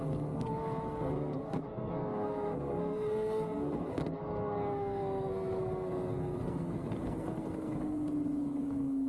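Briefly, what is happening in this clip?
A car's engine note falling slowly as the car slows.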